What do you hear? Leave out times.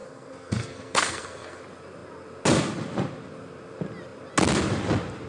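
Aerial firework shells bursting overhead: a string of about nine sharp bangs at irregular intervals.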